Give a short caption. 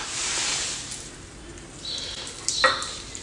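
A metal spoon mashing and stirring soft cheese in a ceramic bowl: soft scraping and squishing, broken by several sharp clinks of the spoon against the bowl.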